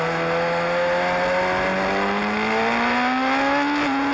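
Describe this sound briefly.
Sport motorcycle engine running under way, its pitch rising and falling several times as the rider speeds up and eases off.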